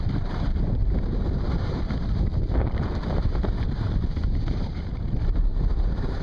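Steady rush of wind buffeting the microphone of a skier moving downhill, mixed with the hiss and scrape of skis sliding on snow.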